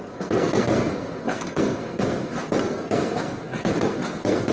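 Fireworks display: a rapid, irregular string of about a dozen sharp aerial shell bursts, two to three a second, each bang trailing off in an echo.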